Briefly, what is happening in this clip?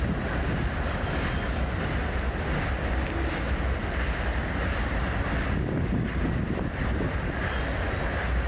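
CN freight train of tank cars rolling past, a steady rumble of steel wheels on the rails.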